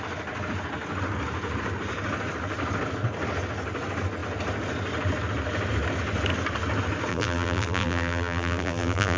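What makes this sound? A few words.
tractor engine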